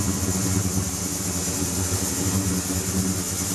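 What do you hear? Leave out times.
Ultrasonic cleaning tank running with its water circulating: a steady, loud buzzing hum with a high hiss over it.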